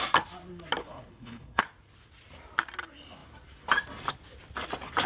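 Turning chisel biting into a wooden bowl spinning on a lathe, in about ten short, sharp cutting bursts at uneven intervals.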